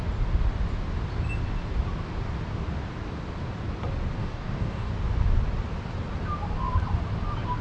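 Outdoor ambience: a low, gusty rumble with a few faint bird chirps about one and a half seconds in and again near the end.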